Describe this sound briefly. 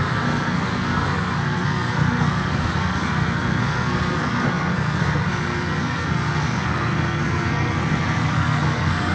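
Several wheel loaders with Larue D97 single-stage snow blowers running together at work, a loud, steady, dense diesel-and-blower drone mixed with the rush of snow being thrown.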